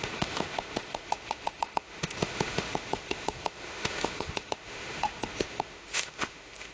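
Wooden pestle pounding red chillies in a clay mortar: quick, even knocks about five a second, each with a short ring. They pause briefly twice and stop about five and a half seconds in.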